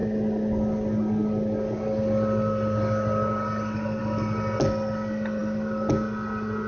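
Leaf blower running steadily with a droning engine tone. Two sharp knocks, about a second and a half apart, come in the second half.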